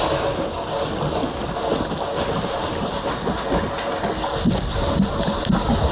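Liquid pouring steadily from a 2.5-gallon plastic jug into a spray tank's fill opening, faint, with a few short glugs near the end.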